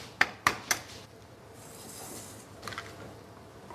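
A hen's egg being cracked: three sharp taps of the shell against a hard edge in the first second, then softer crackling as the shell is pulled apart.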